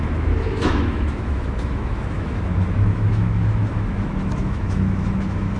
Calgary +15 Fourth & Fourth bridge
sound of the bridge on the +15 walkway Calgary